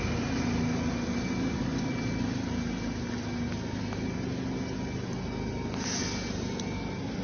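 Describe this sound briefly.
Diesel single-deck buses running at low revs as they turn and manoeuvre, with a steady high reversing beep sounding through most of it.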